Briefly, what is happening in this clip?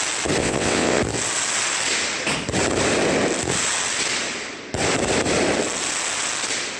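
Aerial fireworks bursting overhead, each burst a loud, dense crackle of many small pops that dies away.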